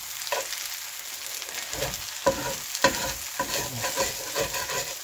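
Scrambled eggs with cabbage and onion sizzling in a cast-iron skillet, while a fork stirs through them and scrapes against the pan in irregular sharp clicks and scrapes.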